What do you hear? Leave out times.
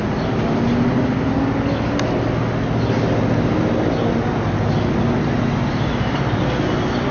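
Biplane's piston engine droning steadily in flight, its pitch drifting slightly up and down.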